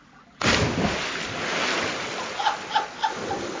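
Steady rushing of sea surf, starting abruptly about half a second in after near silence.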